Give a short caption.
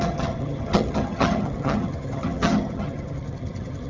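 Case CX210B hydraulic excavator's diesel engine running steadily.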